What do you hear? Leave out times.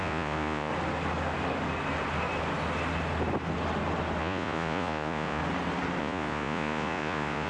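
Military helicopter flying overhead, a steady low drone that stays at an even loudness.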